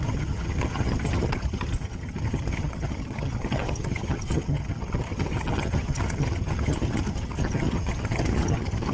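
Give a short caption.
Specialized Turbo Levo electric mountain bike riding down a rocky dirt trail: tyres crunching over stones and dirt, with frequent sharp knocks and rattles from the bike as it hits rocks. A steady low wind rumble sits on the microphone underneath.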